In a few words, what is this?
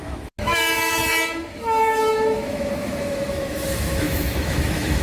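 freight train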